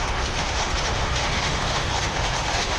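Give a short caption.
Hooves of a large mounted escort of police horses striking the street: a dense, continuous clatter of many horseshoes at once, over a low steady rumble.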